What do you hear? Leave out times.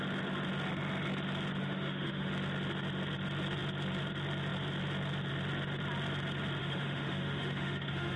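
Cessna 172R's four-cylinder Lycoming engine and propeller droning steadily, heard loud inside the cockpit.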